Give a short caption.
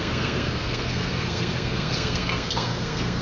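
Scattered light clinks of chopsticks and spoons against ceramic noodle bowls over a steady low background hum.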